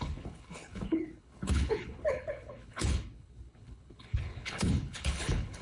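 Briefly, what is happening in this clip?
A cat and a dog play-fighting: several sharp knocks and thumps.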